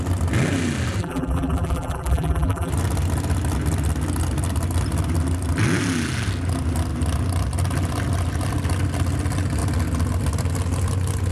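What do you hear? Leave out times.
A dirt drag race truck's exposed engine idling loudly and steadily with a deep rumble.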